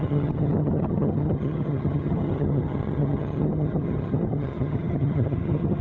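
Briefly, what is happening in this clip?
Steady running noise of a vehicle travelling along a road, with wind buffeting the microphone.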